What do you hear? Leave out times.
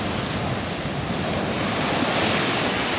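Small waves breaking and washing up a sandy beach.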